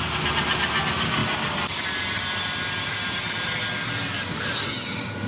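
Electric angle grinder with an abrasive disc grinding down the rough edges of a cast-metal truck trunnion saddle seat casting: a steady gritty hiss over the motor's hum. The grinding stops about five seconds in.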